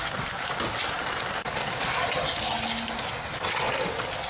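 Diced pork fat and pork skin rendering in a wok, sizzling with scattered crackles and pops as the fat begins to give off oil.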